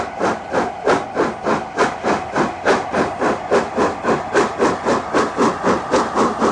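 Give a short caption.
LNER A4 Pacific No. 60009 Union of South Africa, a three-cylinder streamlined steam locomotive, starting away with a train. It opens with a loud rush of steam.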